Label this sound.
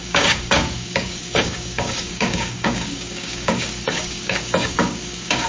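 frying pan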